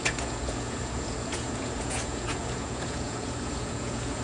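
Steady low hiss of the fire under a large aluminium boil pot, with a few faint clicks and taps as more seasoning is added and a hand works in the pot.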